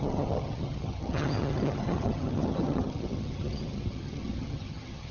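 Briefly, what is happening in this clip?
Thunderstorm: rain with rolling thunder.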